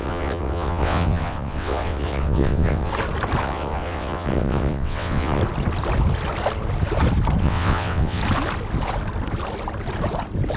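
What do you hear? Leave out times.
Kayak paddling: paddle splashes and water sloshing against the hull, with wind buffeting the microphone.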